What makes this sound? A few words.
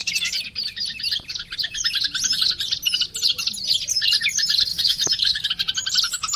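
white-eye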